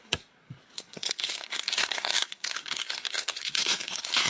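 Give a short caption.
Soft rustles and light clicks of trading cards being handled.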